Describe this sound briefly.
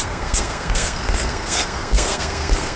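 Light scratching and rustling close to the microphone.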